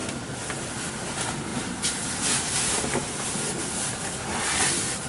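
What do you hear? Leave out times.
Soft rustling of hands moving through long hair over a steady room hiss.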